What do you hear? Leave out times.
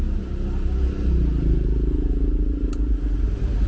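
Steady low rumble of an Isuzu Traviz truck driving slowly through a flooded street, engine and road noise together.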